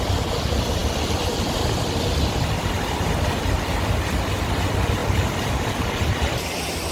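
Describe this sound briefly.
Steady street ambience: rushing water from an ornamental fountain mixed with passing car traffic.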